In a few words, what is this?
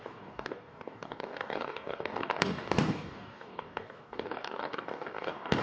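fireworks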